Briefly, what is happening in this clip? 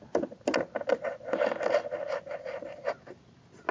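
Hand screwdriver turning a mounting screw through a half-inch HDPE plate into a threaded insert in a plastic kayak hull: irregular clicks and scraping.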